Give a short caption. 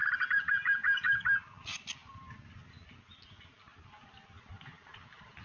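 Budgerigar in a nest box giving two bursts of rapid, evenly pulsed chattering calls, with scattered clicks.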